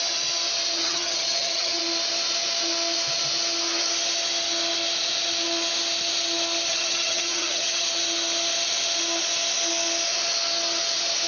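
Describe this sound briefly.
Mini CNC router's spindle running steadily with a high whine while its 4 mm router bit carves a relief into a wooden board.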